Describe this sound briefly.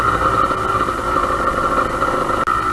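Dirt bike engine under load.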